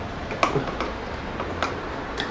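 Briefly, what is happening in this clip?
Socket ratchet clicking as it is swung back and forth to undo a radiator mounting bolt: scattered single clicks.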